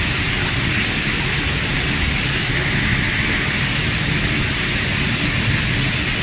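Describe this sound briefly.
Steady outdoor ambience.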